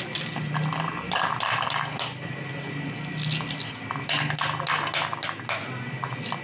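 Pomegranate being broken open and its seeds worked loose with a knife, with quick clusters of sharp clicks and taps as seeds and rind knock against a ceramic plate, the first about one and a half seconds in and the second about four seconds in. A low steady hum runs underneath.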